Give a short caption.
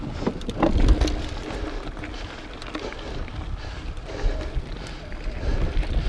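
Mountain bike rolling over a dirt and gravel singletrack, heard through a handlebar-mounted camera: a steady noise of tyres on dirt and wind on the microphone, with a low rumble and irregular knocks and rattles as the bike goes over bumps.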